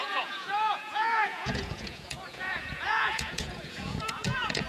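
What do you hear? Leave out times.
Shouted calls from football players across the pitch, several voices overlapping.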